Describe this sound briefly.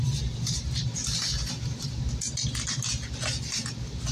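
Paper cash and binder pages being handled: scattered rustles and light clicks over a low, steady hum.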